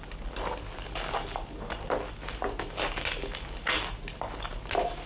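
Scattered light knocks and rustles of food being handled on wooden boards and plates, coming about once a second.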